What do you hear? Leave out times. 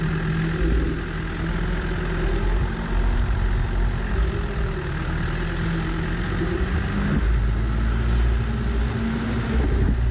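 B95 backhoe loader's diesel engine running close to the microphone while the front loader works the ground, its pitch rising and falling with changing engine speed.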